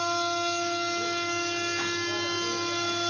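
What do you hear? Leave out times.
CNC router spindle running with a steady high whine of several even tones over a constant hiss, as the bit carves a relief pattern into a wooden door panel.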